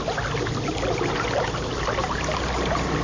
Irrigation waterway, Traffic Sound, The sound of water, Very hot weather
Zoom H2n MS+ XY